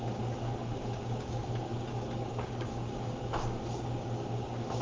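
Steady low hum with a faint hiss of background room tone, and a few faint clicks.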